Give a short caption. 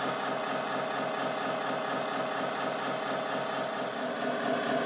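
Engine sound of a radio-controlled Komatsu wheel loader, a simulated diesel from its sound module.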